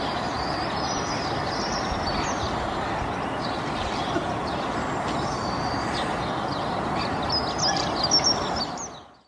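Steady outdoor background noise with faint, scattered bird chirps, more of them near the end; it cuts off shortly before the end.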